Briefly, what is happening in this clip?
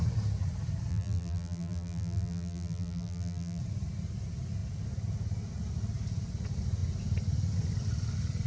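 A steady low outdoor rumble that swells and fades, with a faint high hiss above it.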